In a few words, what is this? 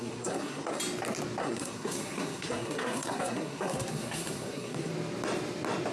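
cobbler's tools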